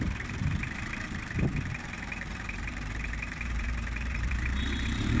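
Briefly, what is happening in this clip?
Toyota 2C four-cylinder diesel engine idling steadily while its injection pump timing is being adjusted, with a few light knocks.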